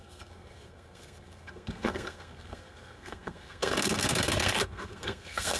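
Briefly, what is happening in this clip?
A deck of tarot cards being riffle-shuffled by hand.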